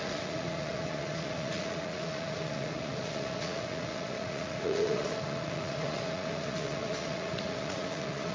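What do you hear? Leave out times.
Bakery machinery running with a steady mechanical hum.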